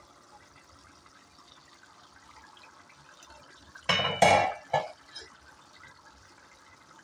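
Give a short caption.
Wooden spoon stirring a wet, saucy keema, potato and pea curry in an aluminium pot: irregular wet scrapes and small knocks against the pot.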